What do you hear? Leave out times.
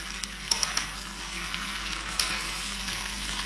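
Chilli chicken with onions and capsicum sizzling as it is stir-fried in a metal wok, over a steady frying hiss.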